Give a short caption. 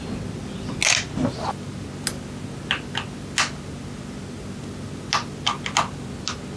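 A dozen or so sharp, irregular clicks and ticks of a small hand tool working on a mountain bike's hydraulic brake lever as it is adjusted at the handlebar.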